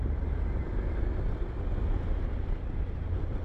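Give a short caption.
Honda NC motorcycle's parallel-twin engine running steadily at a cruise, with wind and road noise on the camera microphone.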